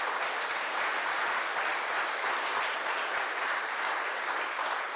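Audience applauding steadily: dense, even clapping.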